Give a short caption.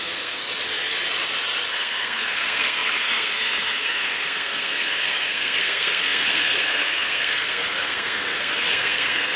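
Homemade turbojet built from a car turbocharger, running steadily: a loud, constant rushing hiss with a thin high whine over it.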